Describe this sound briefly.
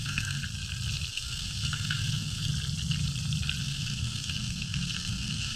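Fish frying in hot oil in a wok, a steady sizzle throughout.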